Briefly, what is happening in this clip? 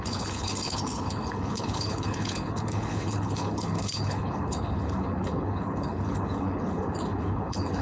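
Metal climbing hardware, carabiners and gear on a harness, clinking and jingling in scattered small clicks over a steady low rumble.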